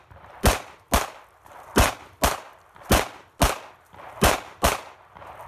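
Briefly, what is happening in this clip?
Pistols fired by two shooters.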